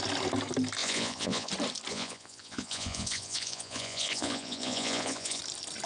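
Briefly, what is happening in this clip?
Running water splashing as water containers are rinsed out, with scattered knocks of the containers.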